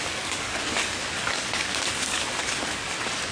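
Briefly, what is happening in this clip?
Steady patter of rain on rainforest leaves.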